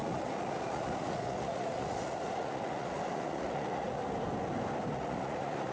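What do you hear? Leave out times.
Keihan electric train running along an underground station platform.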